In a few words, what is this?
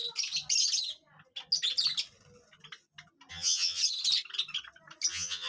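java sparrow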